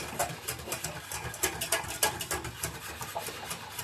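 A utensil stirring and scraping in a pot of sauce made from powder, in quick irregular strokes.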